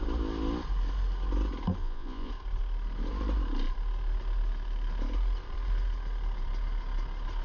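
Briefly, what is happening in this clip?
Dirt bike engine running under a rider on rough single track, heard from a rider-worn camera, the revs swelling and easing. There is clatter and scraping from the bike over the ground, and a few sharp knocks.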